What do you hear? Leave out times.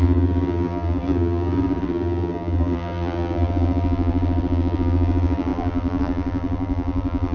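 Kawasaki KLR650's 650 cc single-cylinder engine running at low speed on a dirt single-track trail, with a steady, rapid beat of firing pulses.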